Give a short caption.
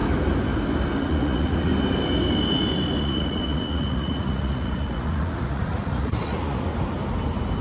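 Articulated low-floor Artic tram running past on street track: a steady rumble of wheels on rail and traction motors.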